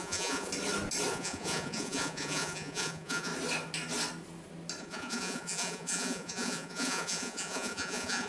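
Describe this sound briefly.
Hand file rasping back and forth over the rusty steel poll of an old axe head clamped in a bench vise: a quick, continuous run of strokes that wears down the pitted surface.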